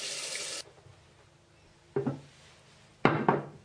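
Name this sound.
faucet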